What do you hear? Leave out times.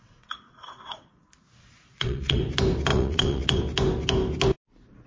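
Dead-blow hammer tapping a dust cap onto a truck's front wheel hub: a few light metal clinks.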